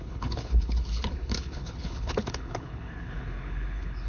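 Scattered light clicks and scrapes of hands handling rubbish in a van cab, over a low steady rumble.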